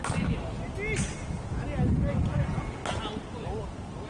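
Distant voices calling out across an open field, with two sharp knocks about three seconds apart.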